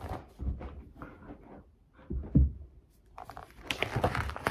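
Paper pages of a picture book being handled and turned: faint rustling and crinkling, a soft low thump about halfway through, then denser page rustling in the last second and a half.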